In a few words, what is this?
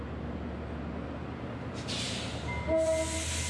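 diesel locomotive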